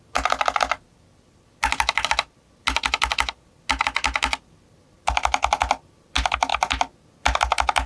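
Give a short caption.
Mechanical keyboard with Kailh Box Red linear switches being typed on.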